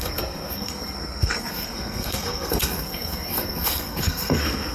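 Irregular taps, thumps and claw scratches as a kitten clambers and paws at the cloth-covered edge of a cardboard box, over a steady high-pitched whine.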